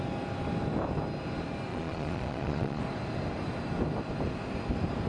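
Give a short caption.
Airbus A350-1000 jet engines running steadily as the airliner taxis: a continuous rushing noise with a steady high whine over it.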